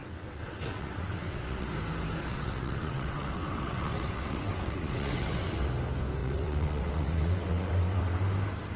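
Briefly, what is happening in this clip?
Road traffic.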